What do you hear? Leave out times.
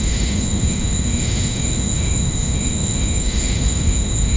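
Crickets chirping in a steady ambient chorus: a continuous high-pitched trill with a regular, evenly repeating chirp beneath it.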